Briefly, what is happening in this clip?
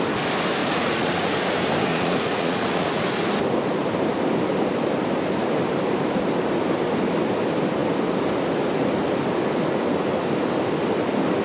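Steady, loud rushing of water with no break.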